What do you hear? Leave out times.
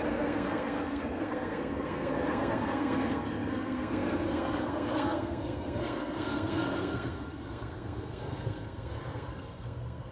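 Airbus A321-211 airliner on landing approach, gear down.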